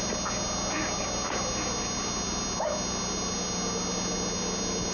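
A small dog gives a short, faint yip about three seconds in, over a steady electrical hum.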